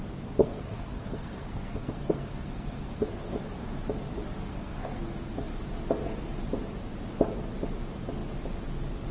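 Marker writing on a whiteboard: a string of short, faint squeaks and taps from the tip as letters are written.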